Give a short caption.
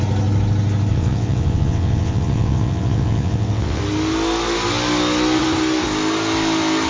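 Loud big-block V8 of a donk Chevrolet convertible running at a low, steady speed.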